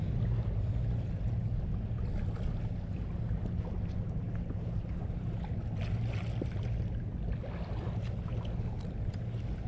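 Small Hangkai outboard motor running steadily, pushing the inflatable boat along, with wind buffeting the microphone.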